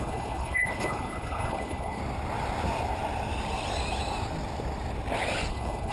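Electric 1/8-scale RC off-road buggies running on a track: faint whines from their motors rise and fall over a steady rumble of tyres on the surface. There is a sharp click with a brief ringing tone about half a second in, and a short rush of noise near the end.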